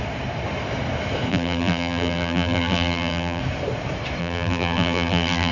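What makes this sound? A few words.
train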